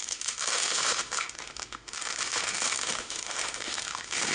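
Clear plastic wrapping crinkling irregularly as a plastic-wrapped part is handled and lifted out of its box. There is a short lull about one and a half seconds in, and it gets louder near the end.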